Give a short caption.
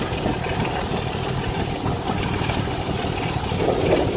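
Class 25 diesel locomotive D7612 running with its Sulzer six-cylinder engine working steadily.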